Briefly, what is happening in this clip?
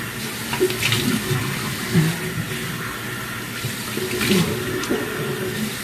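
Tap running into a bathroom sink while a face is rinsed with cupped hands.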